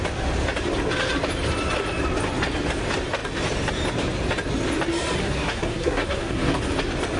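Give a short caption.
Freight cars rolling past close by: steady rumble of steel wheels on the rail with clickety-clack over the joints.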